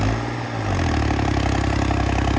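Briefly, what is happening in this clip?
Farm tractor diesel engines running steadily under load, pulling cultivators through tilled soil.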